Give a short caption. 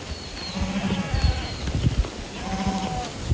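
A mob of lambs bleating, several short overlapping calls from different animals, over the shuffle and knock of many hooves on the ground.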